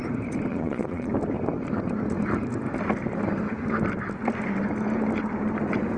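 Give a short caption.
Bicycle ridden along a concrete sidewalk, heard from a camera mounted on the bike: steady rolling and wind noise with a low hum, and scattered clicks and rattles.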